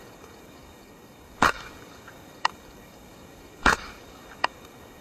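Two suppressed rifle shots about two seconds apart, fired through an AB Suppressors Raptor that is direct-threaded without its reflex sleeve. Each shot is followed about a second later by a fainter sharp click.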